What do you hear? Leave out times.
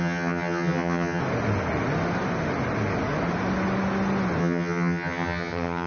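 Corded hammer drill with the hammer action on, boring a small anchor hole into a concrete wall: a loud, steady drilling noise whose motor pitch rises and falls several times.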